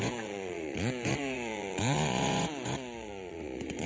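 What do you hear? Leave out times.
Stihl MS 260 Pro two-stroke chainsaw limbing a felled sweet gum. It is revved in repeated short bursts that rise and fall as it cuts, dropping back to idle between cuts.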